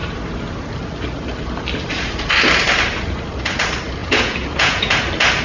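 A person chewing a large mouthful of double chalupa with a crispy fried shell, with soft crunching and several sharp crunches in the last second and a half.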